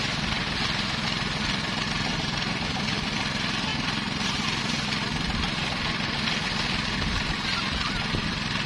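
Portable rice thresher running steadily, driven by a small gasoline engine, as bundles of rice stalks are fed into its spinning drum.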